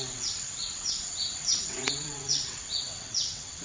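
A small bird calling a quick, steady run of short, high chirps, each falling in pitch, about two or three a second, alternating between a higher and a lower note. A faint voice is heard briefly now and then, and there is a small click about two seconds in.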